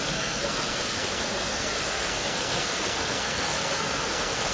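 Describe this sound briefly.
Waterfall: the steady, even noise of falling water, with no break or change.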